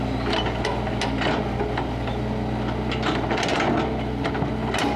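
Kobelco crawler excavator's diesel engine running steadily as the bucket digs into rocky soil, with a string of scraping knocks and crackles from the bucket and soil from about half a second in until near the end.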